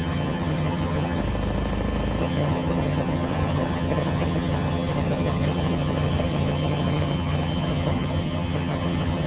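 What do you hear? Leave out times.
Firefighting helicopter in flight, heard from on board.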